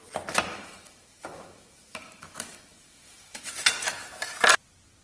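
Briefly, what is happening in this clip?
Thin plywood pieces being handled on a plywood panel: sliding and rubbing against it in short scrapes.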